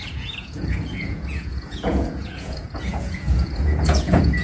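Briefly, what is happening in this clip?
Small birds chirping against outdoor ambience, with a few scattered knocks.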